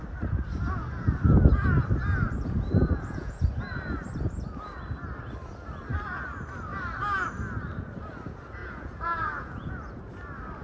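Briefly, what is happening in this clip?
Several crows cawing over and over.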